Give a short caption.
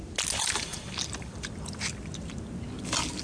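A man eating noisily.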